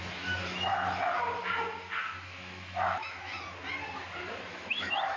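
Dog barking and yipping in short, irregular calls, some rising in pitch, over a steady low hum that stops about two and a half seconds in.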